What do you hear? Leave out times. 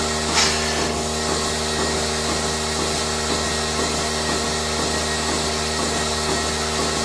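Milking-parlour machinery running steadily: the milking machine's vacuum system hums with a steady whine.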